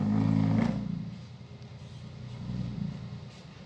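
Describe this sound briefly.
Dump truck's diesel engine, its sound modified, revving as the truck drives.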